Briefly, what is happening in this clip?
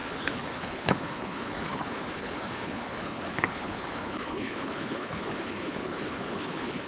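Insects trilling, one steady high-pitched note, over a soft even background hiss.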